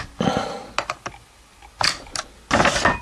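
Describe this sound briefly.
Metal clicks and short scrapes as a flat spanner wrench turns the knurled ring on a Charles Daly N4S 12-gauge shotgun's magazine tube, unscrewing it. Scattered single clicks alternate with several brief rasping bursts.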